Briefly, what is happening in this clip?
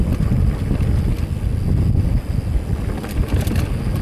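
Mountain bike riding a rocky dirt trail: heavy wind rumble on the camera microphone, with scattered clicks and clatter from the bike and tyres over rock.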